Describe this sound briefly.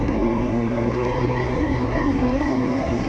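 Motoland XR250 Enduro's single-cylinder 250 cc engine running steadily as the bike rides over gravel.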